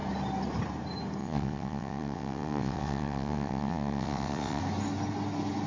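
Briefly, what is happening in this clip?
Heavy diesel engines of a crawler bulldozer and a loaded log truck running steadily under load as the dozer pushes the truck.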